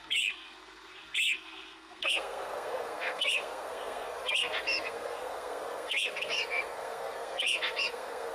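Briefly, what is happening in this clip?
Songbirds calling.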